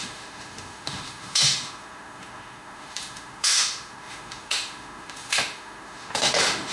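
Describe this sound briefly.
Scissors snipping through fresh flower stems.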